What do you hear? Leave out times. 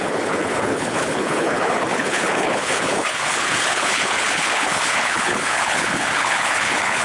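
Wind rushing and buffeting over the microphone, with the low sound of SUVs driving through mud underneath.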